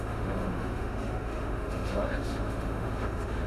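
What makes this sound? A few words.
car interior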